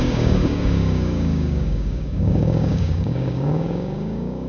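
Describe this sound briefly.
2015–2017 Ford Mustang GT's 5.0 L V8 revving through its stock exhaust, several throttle blips with the pitch falling back after each.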